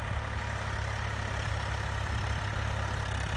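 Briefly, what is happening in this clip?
Farm tractors' diesel engines running under load while pulling a cultivator and disc harrow through tilled soil, with a steady low engine hum.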